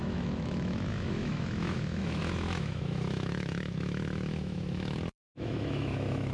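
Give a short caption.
Racing quad (ATV) engines running and revving, their pitch rising and falling.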